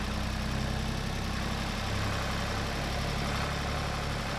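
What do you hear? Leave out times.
Engine of an old backhoe running continuously under load as its front loader bucket pushes brush and dirt.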